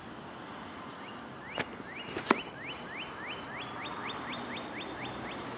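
A songbird singing a run of about a dozen quick up-slurred whistles, about three a second, each a little higher than the last. Two sharp clicks come about two seconds in, the second the loudest sound.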